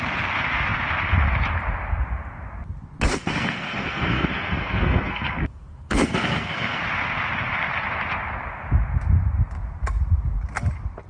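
Two shots from an M1903 Springfield .30-06 bolt-action rifle, about three seconds apart, each followed by a long echo that rolls back off the range and fades. A few faint clicks near the end.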